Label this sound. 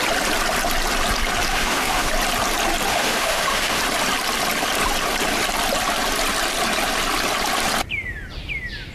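noise, songbird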